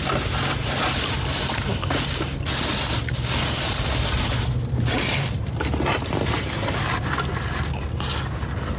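Rustling and crinkling of food wrapping paper and a plastic carry-out bag being handled, in short irregular scrapes over a steady low hum.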